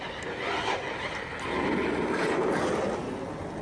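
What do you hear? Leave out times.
Team Corally Kagama RC monster truck running on a 4S battery: its electric motor and drivetrain whine together with tyre noise on asphalt, surging and fading in repeated bursts as the throttle is worked, loudest as it passes near.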